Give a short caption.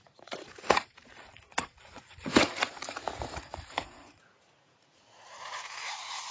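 Thin ice cracking and crunching under footsteps.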